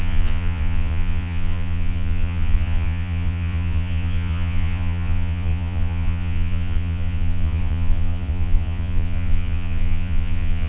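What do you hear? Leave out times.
Steady electrical mains hum with a faint hiss behind it, picked up by the webcam's audio.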